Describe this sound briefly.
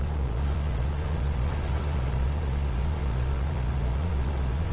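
Steady low drone with an even hiss over it, unchanging in pitch and level.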